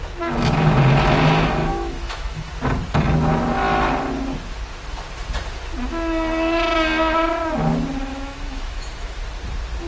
no cricket at that day ... rain and drops outside, exercising creaking with wooden doors inside